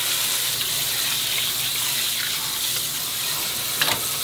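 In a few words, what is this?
tap water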